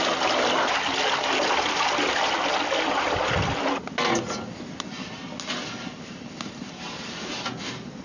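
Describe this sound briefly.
Maple sap poured from a plastic bucket into an aluminium roasting pan.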